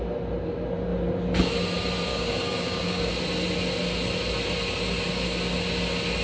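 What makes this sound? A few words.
train restroom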